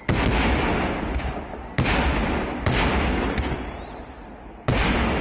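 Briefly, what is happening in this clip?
Kerala temple-festival fireworks.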